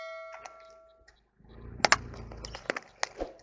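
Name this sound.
car tyre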